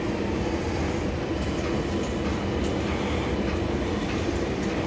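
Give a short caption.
Escalator running steadily on a long descent into an underground metro station, a continuous mechanical rumble and hum.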